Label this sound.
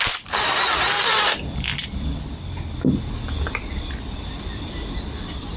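screwdriver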